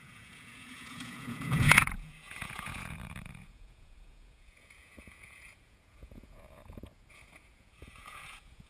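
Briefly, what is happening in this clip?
Skis of small-hill ski jumpers running over plastic matting.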